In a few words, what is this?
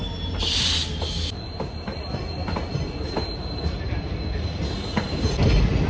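locomotive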